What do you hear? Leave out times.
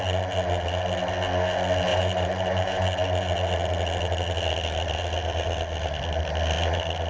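Blade 350 QX quadcopter's four brushless motors and propellers whirring steadily in flight, heard from its onboard camera: a low hum with a high whine over it, shifting slightly in pitch as it manoeuvres.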